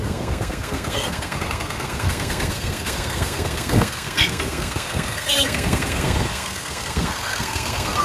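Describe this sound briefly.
Traffic noise from a jam of auto-rickshaws, with engines running low and steady and people's voices in the background.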